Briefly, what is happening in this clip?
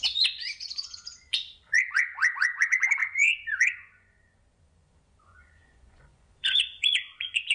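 White-rumped shama (murai batu) singing in long, varied phrases of rapid whistled and trilled notes.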